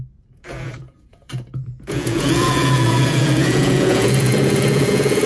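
Cordless drill driving a 25 mm Armeg Acceler8 cobalt hole saw into thin sheet steel. After a couple of short bursts, the drill runs steadily and loudly from about one and a half seconds in as the saw cuts.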